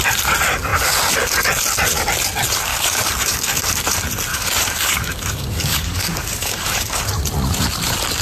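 French bulldog puppies moving about on dry leaves and dirt: irregular rustling and crackling with small dog sounds, and a short deeper sound near the end.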